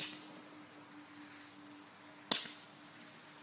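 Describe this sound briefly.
Roman candle firing.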